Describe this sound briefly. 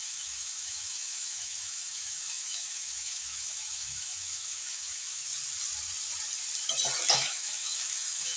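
Bottle gourd strips sizzling in a metal wok with a steady high hiss.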